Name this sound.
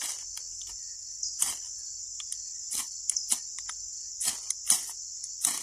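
ferro rod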